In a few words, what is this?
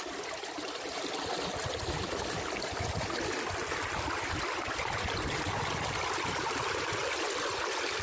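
water splashing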